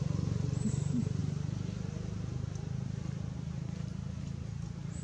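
A motor vehicle's engine running with a low, rapidly pulsing hum that grows gradually fainter.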